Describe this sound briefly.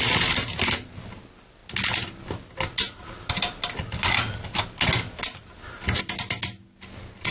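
Feliks-M pinwheel mechanical calculator being cranked.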